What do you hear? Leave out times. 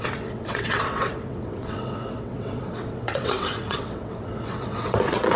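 Metal scraping and clinking as wet cat food is scooped out of an open can, in short scrapes scattered through.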